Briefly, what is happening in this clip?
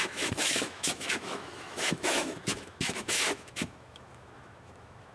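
Rustling and scuffing of footsteps and handled gear on a nylon bouldering crash pad.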